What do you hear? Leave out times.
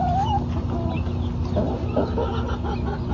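Chickens clucking at close range, with short scattered calls now and then while they eat apples. A few sharp clicks sound in between, over a steady low hum.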